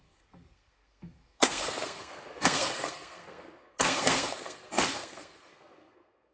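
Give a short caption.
Pump-action .22 rifle firing about twenty single shots, each a sharp crack with a short echoing tail.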